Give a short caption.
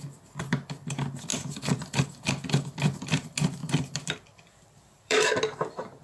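Screwdriver turning out the small screws of a Makita impact driver's plastic housing: runs of rapid small clicks and scraping, broken by short pauses.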